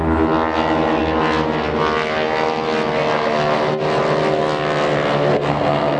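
Several single-engine propeller planes flying overhead in formation, their engines droning together in a steady, many-toned hum. A few brief clicks come in the second half.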